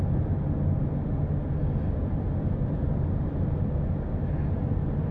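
Steady engine hum and tyre noise of a car driving on the highway, heard from inside the cabin.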